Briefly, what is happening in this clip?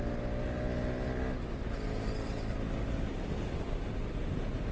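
Bajaj Pulsar RS 200's single-cylinder engine accelerating.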